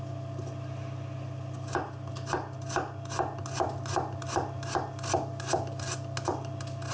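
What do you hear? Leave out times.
Raimund Carl fixed-blade knife slicing garlic cloves on a wooden cutting board: sharp knocks of the blade through the clove onto the board. A few scattered cuts come first.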